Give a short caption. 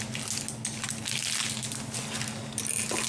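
Plastic film wrapped around a TV stand leg crinkling as it is handled, with scattered light clicks as a screw is fitted into the leg with a Phillips screwdriver.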